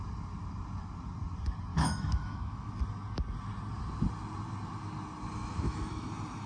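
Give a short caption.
Heavy diesel engines of a Case IH 620 Quadtrac tractor and a John Deere 200C LC excavator running steadily under load while the tractor pulls a dirt scraper as it fills.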